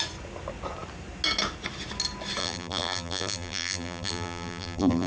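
A water bottle being handled, with a run of small clicks and clinks as it is closed, then a single louder thump about four and a half seconds in as it is set down on a desk.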